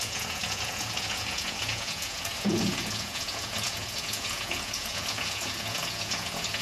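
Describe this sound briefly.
Onion, tomato and chili masala sizzling in hot mustard oil in a black iron kadai.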